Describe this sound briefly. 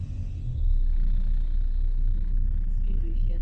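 Inside a moving LiAZ-4292.60 city bus: engine and road rumble fill the cabin.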